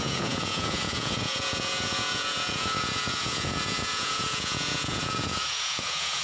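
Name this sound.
angle grinder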